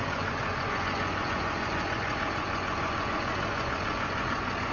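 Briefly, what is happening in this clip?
Cummins ISB 5.9-litre inline-six diesel engine of a 2003 Freightliner MT55 delivery truck running steadily.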